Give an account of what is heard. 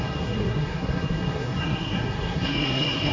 Soundscapes > Urban
250806 201202 PH Heavy traffic in Manila
Heavy traffic in Manila. I made this recording from a footbridge, over EDSA (in Manila, Philippines). One can hear lots of vehicles passing by in the humid street, like cars, motorcycles, trucks and jeepneys, as well as horns, and voices of the men calling passengers to ride in their jeepneys. Recorded in August 2025 with a Zoom H5studio (built-in XY microphones). Fade in/out applied in Audacity.
motorcycles, truck, road, horn, motorcycle, Philippines, car, honking, soundscape, ambience, trucks, humid